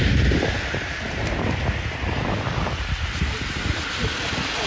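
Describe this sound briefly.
Street traffic on a wet, slushy road: car tyres hissing through the water as vehicles pass.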